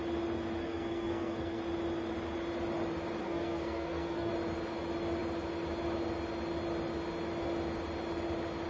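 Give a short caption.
Electric stand mixer running steadily, its twin beaters whisking egg-yolk and orange batter in a glass bowl: an even motor whir with one strong steady hum that never changes speed.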